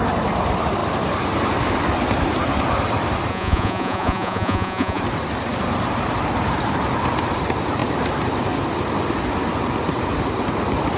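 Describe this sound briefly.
7¼-inch gauge Quarry Hunslet miniature steam locomotive on the move, wheels clicking over the rail joints under a steady hiss of steam, partly from a slightly leaking left-hand drain cock.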